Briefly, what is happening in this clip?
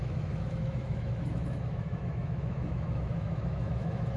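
Diesel switcher locomotives running at low throttle as the coupled consist rolls slowly past, a steady low engine rumble.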